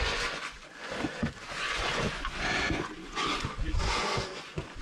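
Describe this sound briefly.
Heavy, uneven breathing of a climber scrambling over granite blocks, mixed with scuffs, clicks and knocks of boots and gloved hands on the rock.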